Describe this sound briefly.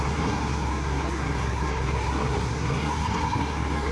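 The diesel engines of a Swaraj 855 and a New Holland 3630 tractor running hard under heavy load as the two tractors pull against each other in a tug-of-war.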